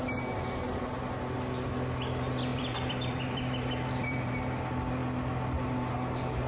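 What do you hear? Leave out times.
Outdoor ambience: a steady low hum.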